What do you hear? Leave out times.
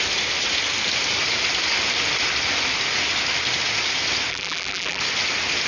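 Torrential rain falling steadily on an asphalt road and grass, a dense even hiss with a few sharper ticks of nearby drops.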